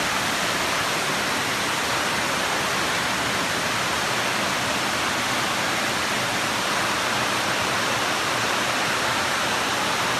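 Steady rush of a mountain creek tumbling over rocks below a small waterfall, an even, unbroken hiss of white water.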